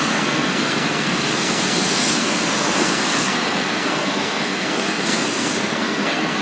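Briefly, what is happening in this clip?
Kanto Railway KiHa 0 series diesel railcars, a four-car train, pulling away from a station.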